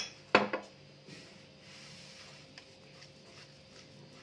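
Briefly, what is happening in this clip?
Kitchen items knocking on a hard countertop and glass bowl: a few light clicks.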